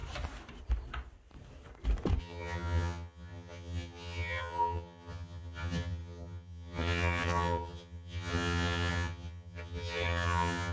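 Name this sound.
cat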